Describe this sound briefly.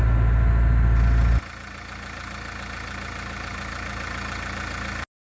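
Liebherr A 918 C wheeled excavator's diesel engine running, loud and deep as heard from the operator's cab.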